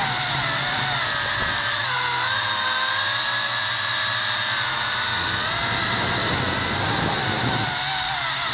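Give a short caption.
WLtoys V262 quadcopter's motors and propellers whining in flight, heard through the camera mounted on the craft. Several tones drift up and down together as the throttle changes.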